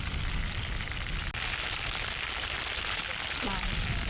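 Pork ribs deep-frying in a wok of hot oil: a steady sizzling that gets suddenly louder about one and a half seconds in.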